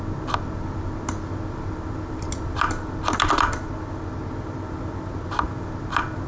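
Scattered clicks from a computer keyboard and mouse: a few single clicks and a quick run of four or five about halfway through, over a faint steady hum.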